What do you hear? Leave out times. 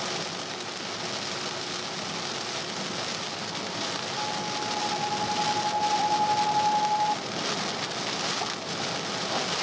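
Heavy rain pelting a car's windshield and roof at highway speed, with the hiss of tyres on a flooded road.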